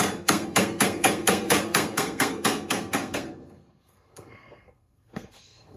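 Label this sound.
hammer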